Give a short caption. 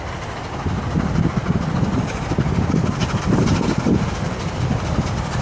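Double-headed steam train, led by rebuilt Bulleid West Country Pacific No. 34046 'Braunton', working hard as it approaches and passes.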